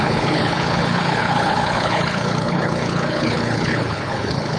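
Go-kart engine running steadily as the kart drives along the track, its pitch holding fairly even.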